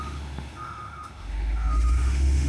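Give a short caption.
Motor grader's diesel engine running.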